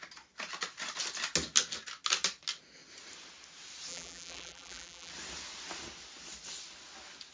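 A quick run of sharp taps and clicks, as of a small hard object being knocked about, for about two seconds. It is followed by a soft, steady rustling of a duvet as someone moves in bed.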